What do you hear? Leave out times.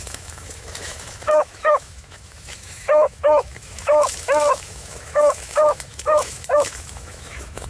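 A hound barking in quick runs of short, high barks, several to a run, with short pauses between runs. Dry brush crackles faintly throughout.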